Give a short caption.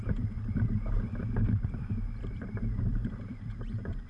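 Wind buffeting the microphone and choppy water slapping a kayak's hull in strong wind, a steady low rumble with a few brief knocks as anchor gear is handled on deck.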